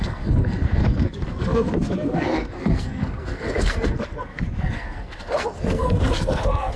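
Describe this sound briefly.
Indistinct voice sounds without clear words over the steady rumble of sea and boat noise. Scattered sharp knocks run throughout as the rod and reel are worked against a hooked fish.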